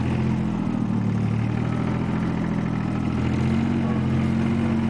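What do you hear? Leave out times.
Jinma JM-284 compact diesel tractor engine running while being driven.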